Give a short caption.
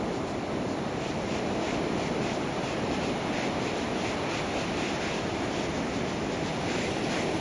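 Ocean surf breaking and washing up a sandy beach.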